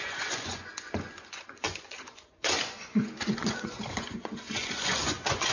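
Crinkling of a plastic candy bag with clicking and knocking handling noises close to the microphone, broken by a brief near-silent gap about two seconds in.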